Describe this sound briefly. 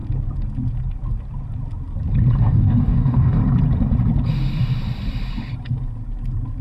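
Underwater sound of a scuba diver breathing on a regulator.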